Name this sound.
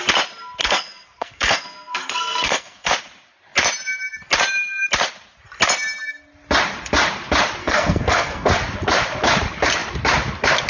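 gunshot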